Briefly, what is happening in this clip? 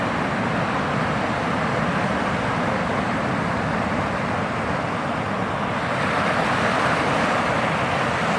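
Ocean surf breaking and rushing in a steady roar, with wind on the microphone.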